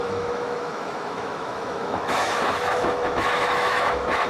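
Vacuum cleaner running with a steady motor whine while its hose nozzle sucks out the inside of an espresso machine's housing. About two seconds in, the suction turns louder and rougher in uneven surges as the nozzle works against the interior.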